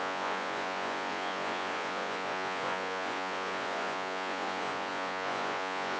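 Steady rushing of a river in flash flood, fast water pouring over and between boulders, with faint voices in the distance.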